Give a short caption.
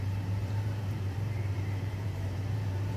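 Steady low machine hum, even in level throughout.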